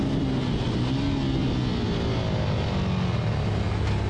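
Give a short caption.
Ducati Monster 659's L-twin engine heard onboard at speed, its pitch climbing under acceleration and dropping sharply at each upshift.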